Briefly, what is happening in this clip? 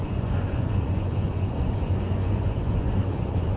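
Wind buffeting an action camera's microphone on a moving bicycle: a steady low rumble.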